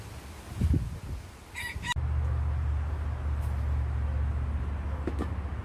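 A low thump about half a second in, then a short, high pitched bird call lasting about half a second. A steady low rumble then starts suddenly.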